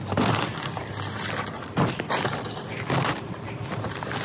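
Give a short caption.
Black plastic rubbish bag rustling and crinkling as it is handled, in short bursts a few times.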